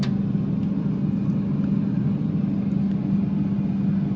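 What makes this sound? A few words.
freezer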